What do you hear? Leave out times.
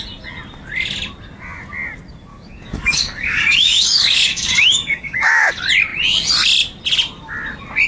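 House crows squawking and calling over grain, mixed with higher chirps from other birds.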